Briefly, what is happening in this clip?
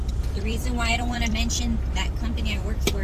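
Steady low rumble of a parked semi truck's idling diesel engine, heard inside the cab. Scattered clicks and knocks of things being handled in the cab come over it.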